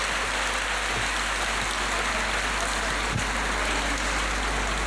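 Audience applauding steadily, with a single dull thump about three and a half seconds in.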